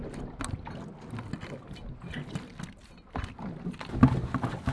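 Boat ambience with wind and scattered knocks. From about three and a half seconds in, a metal chum masher pounds whole fish in a tub, giving a run of heavy thuds.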